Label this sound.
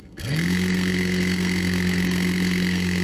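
model engine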